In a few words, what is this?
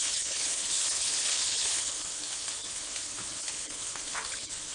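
frying onions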